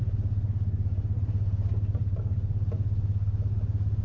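Engine of a Mule utility vehicle running steadily as it drives along a leaf-covered trail, a low, evenly pulsing drone.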